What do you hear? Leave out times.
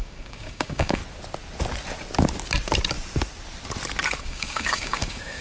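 Irregular knocks, clicks and rustles of someone moving about and crouching on dry forest litter and handling wood and gear by a stone fire pit.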